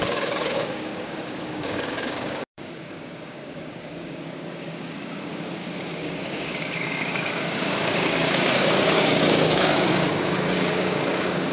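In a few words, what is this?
kart engine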